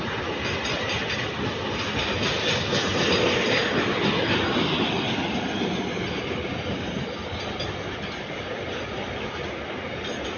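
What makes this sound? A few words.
freight train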